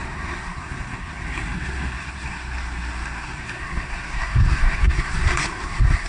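Wind noise on the microphone: a steady hiss, with gusts buffeting the microphone in loud, irregular low thumps from about four to five and a half seconds in.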